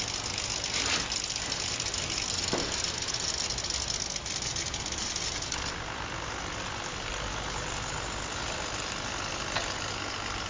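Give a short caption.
Hobby servo motors of a small robot arm whirring as their gears drive the arm.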